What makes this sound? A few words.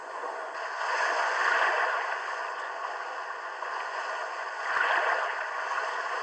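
water noise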